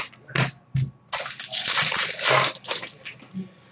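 Hockey trading cards being handled and shuffled on a glass counter: three sharp clicks in the first second, then about a second and a half of rustling and scraping, and a few light ticks near the end.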